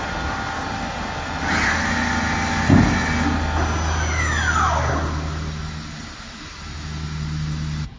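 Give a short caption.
Steady mechanical hiss and hum of workshop machinery.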